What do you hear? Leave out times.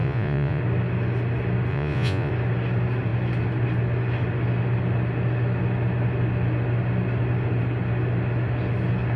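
A steady mechanical hum with a low droning tone and a hiss over it, unchanging throughout, with a few faint clicks.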